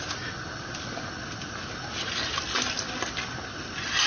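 Soft rustles and a few light clicks from handling a packet of soup mix, with a short rustle about three seconds in and a louder one near the end, over a faint steady hiss.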